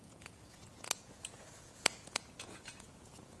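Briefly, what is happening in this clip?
Small wood fire crackling: a dozen or so sharp, irregular pops and snaps.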